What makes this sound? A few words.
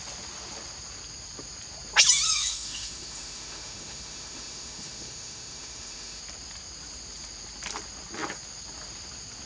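monkey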